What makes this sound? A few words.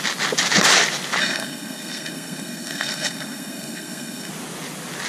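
softball bat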